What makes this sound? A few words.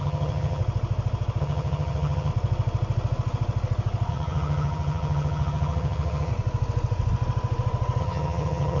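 scooter engine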